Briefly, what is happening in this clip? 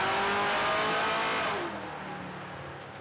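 Car engine at full throttle in a long dyno pull.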